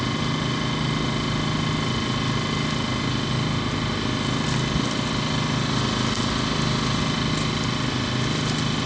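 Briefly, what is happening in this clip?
A steady engine-like drone, unchanging throughout, with a constant low hum and faint fixed whines above it, like machinery idling.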